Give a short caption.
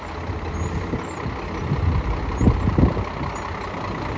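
Scania 114C 380 dump truck's diesel engine running at low revs as the truck creeps forward over rough dirt.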